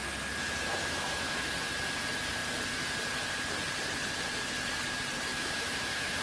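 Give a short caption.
Steady rushing of water from pump-fed sprays pouring into the fish tanks, with a steady high whine over it.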